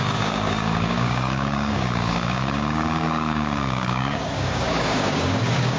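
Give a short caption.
Off-road 4x4 competition vehicle's engine revving up and down in repeated swells as it crawls up a steep muddy bank.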